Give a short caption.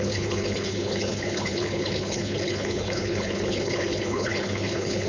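Aquarium tube filter bubbling and trickling steadily, with fine crackling of small bubbles over a steady low hum.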